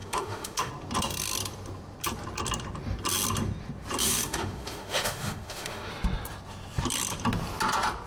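Hand ratchet wrench clicking in repeated strokes, about one a second, as it turns a nut on a stud-installer tool to draw a new wheel stud into the hub.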